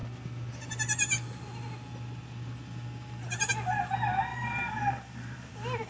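Nigerian Dwarf goats bleating: a quavering call about half a second in, a longer one starting about three and a half seconds in, and a short call near the end.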